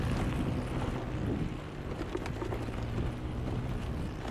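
A small vehicle's engine running steadily while travelling over a rocky dirt track, with wind on the microphone and a few short knocks from the rough ground.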